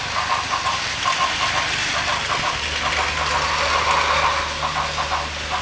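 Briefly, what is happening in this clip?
Plarail battery-powered plastic toy train running on plastic track: a steady rapid clicking clatter of wheels and gearing.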